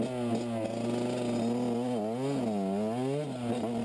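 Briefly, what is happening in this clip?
Yamaha YZ125 single-cylinder two-stroke dirt bike engine under way, heard from the rider's helmet.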